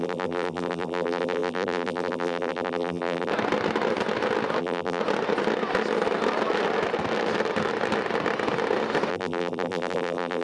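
Aerial fireworks bursting in a dense, continuous barrage: many small pops and crackles overlapping, with no single big bang standing out.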